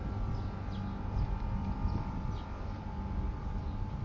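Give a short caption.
A steady mechanical hum, an engine or motor running, over a low rumble.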